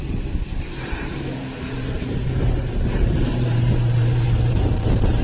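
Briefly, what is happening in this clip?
High-wing twin-turboprop airliner climbing out overhead after takeoff: a steady propeller and engine drone over low rumble.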